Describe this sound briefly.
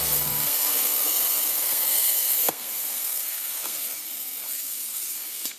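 Plasma cutter hissing steadily as the CNC torch cuts steel sheet.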